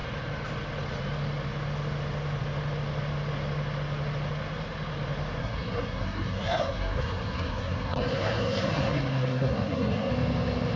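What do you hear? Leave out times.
Diesel engines of a Claas Xerion 4200 tractor and a slurry tanker truck running side by side while slurry is transferred through the tractor's front suction arm.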